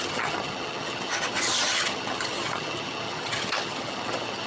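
Paper pages of a spiral-bound sketchbook being turned and handled: a rustle of paper in the middle, with a few sharp taps, the sharpest about three and a half seconds in.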